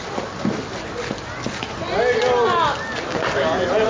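Distant players' voices calling out across a softball field, starting about halfway through, after a few faint clicks in the first half.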